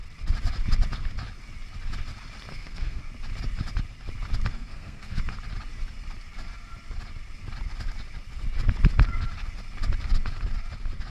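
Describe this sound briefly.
Mountain bike descending a rough forest trail: tyres rolling over roots, stones and dry leaves, with frequent irregular knocks and rattles from the bike as it bumps along.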